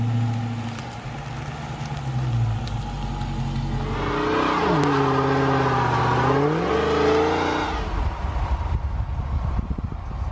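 Dodge Hellcat Redeye's supercharged V8 running, its pitch dropping low about four and a half seconds in and climbing back up a couple of seconds later, then giving way to a rough low rumble of the car driving, with road and wind noise.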